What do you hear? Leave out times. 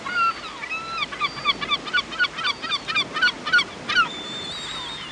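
Caspian terns calling: a few sharp clicks.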